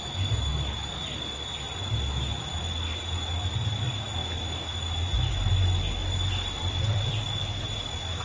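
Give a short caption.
Steady high-pitched insect drone over low, uneven rumbling on the phone's microphone.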